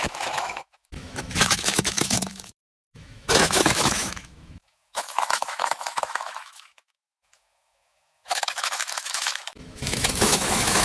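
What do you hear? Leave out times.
A car tyre crushing objects in a series of separate cracking and breaking sounds, cut apart by short silences. They include painted glass light bulbs shattering under the tyre and plastic-wrapped snack sticks crunching.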